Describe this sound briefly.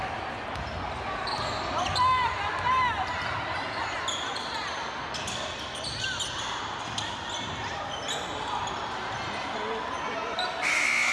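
Basketball game in a gym: a basketball bouncing on the court, short sneaker squeaks, and a crowd talking.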